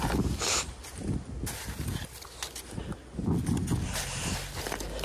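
Packed snow and ice crunching in irregular bursts under boots and gloved hands, with one sharp click about four and a half seconds in.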